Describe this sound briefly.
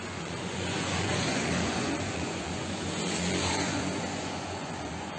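Street traffic: cars and motorbikes going by one after another, each swelling and fading over a steady road hum.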